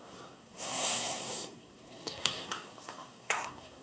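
A short, hissy breath out through the nose about a second in, then a few light clicks and scrapes of a wire being worked through a motorcycle's frame.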